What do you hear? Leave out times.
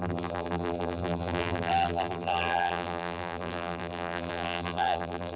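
Outdoor street noise with wind buffeting the microphone as the camera moves.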